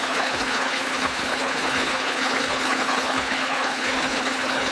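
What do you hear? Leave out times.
Truck-mounted concrete pump and concrete mixer truck running steadily during a pour: a continuous diesel engine drone with a steady hum over a low, uneven rumble.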